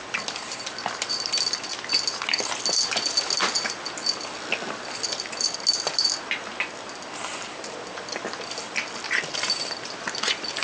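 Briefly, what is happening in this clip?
Pug puppy playing on a wooden floor.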